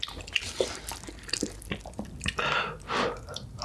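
Close-miked chewing of a mouthful of black bean and spicy noodles, many small mouth clicks, with two brief airy rushes about two and a half and three seconds in.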